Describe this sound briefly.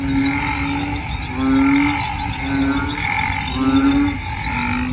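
A chorus of banded bullfrogs (Asian painted frogs) calling after heavy rain.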